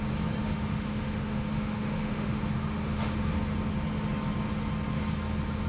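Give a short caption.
Steady cabin noise inside an Airbus A350-900 taxiing after landing: a constant low hum from its Rolls-Royce Trent XWB engines at idle and the cabin air, under a deeper rumble that swells and fades.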